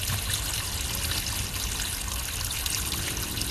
Galaxy S10e
Tiny 5 inch waterfall in SE PA
littleWaterfall1 = close 2 inches away
littleWaterfall2 = far 4 ft away
littleWaterfall3 = medium between those
Hopefully the sounds of my feet are inaudible or easily removed was kind of precarious footing.